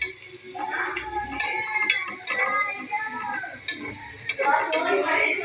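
Kitchen clatter: scattered clinks of metal utensils against steel pots and dishes, with a voice in the background twice.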